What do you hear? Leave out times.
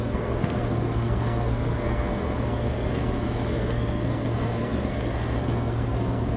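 Amtrak Northeast Regional train alongside, its cars' equipment giving a steady low mechanical hum with a few faint higher tones over it.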